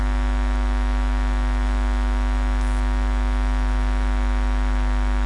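Steady electrical mains hum with a ladder of evenly spaced overtones, strongest at the bottom, picked up in the recording chain.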